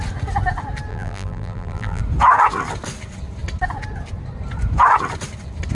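A dog barking twice, two short sharp barks about two and a half seconds apart, over a steady low background rumble.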